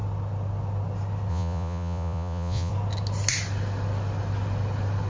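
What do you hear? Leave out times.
A few sharp clicks from a push-button lighter being sparked and handled.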